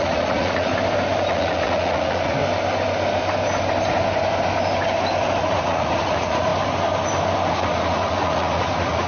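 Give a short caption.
Komatsu crawler excavator travelling on its steel tracks: a steady diesel engine drone with the rattling clank of the track links.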